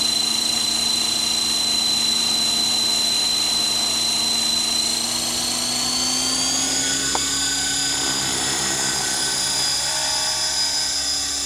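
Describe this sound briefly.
Electric 450-size RC helicopter hovering, a steady high-pitched whine from its motor and spinning rotors.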